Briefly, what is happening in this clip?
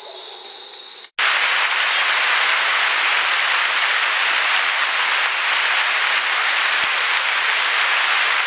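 Night-time rainforest insect chorus of crickets or katydids.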